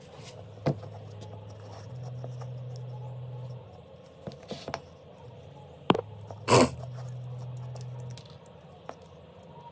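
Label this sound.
wood pieces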